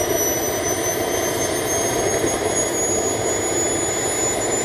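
Small turbojet engine running at steady power: a loud, continuous rush of exhaust with a high whine that slowly rises in pitch.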